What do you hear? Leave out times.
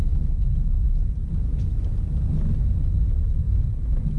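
Car driving down a dirt road, heard from inside the cabin: a steady low rumble of engine and tyres on the rough track.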